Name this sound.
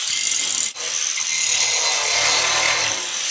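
angle grinder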